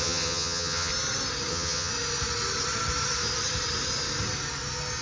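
Small toy quadcopter drone's four propellers whirring steadily, a high buzzing whine that wavers a little in pitch as it is steered.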